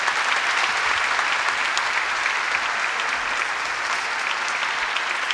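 Audience applauding steadily in a large hall.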